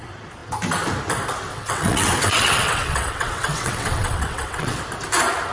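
Table tennis rally: a celluloid/plastic ball clicking off rubber-faced paddles and bouncing on the table in a quick series of sharp clicks, ending a little before the end with one more hard click.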